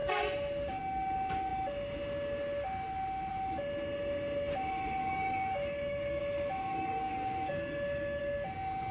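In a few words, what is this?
crossing alarm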